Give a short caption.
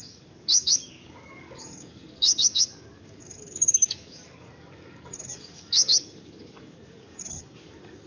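Male Van Hasselt's sunbird (kolibri ninja) calling in a long series of short bursts: sharp, very high chirps and short downward-sliding whistles.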